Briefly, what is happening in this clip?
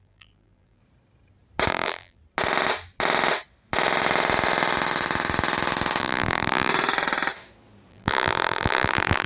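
Handheld battery-powered mini Tesla coil firing, its spark discharge buzzing and crackling with a high steady whine. Three short bursts come first.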